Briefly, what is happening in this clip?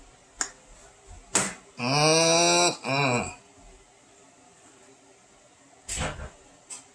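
Guinness Draught pouring from a widget can into a tall glass, a faint steady pour.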